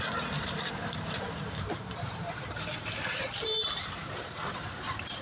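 Car cabin noise, a low steady rumble, with a few sharp clicks and knocks.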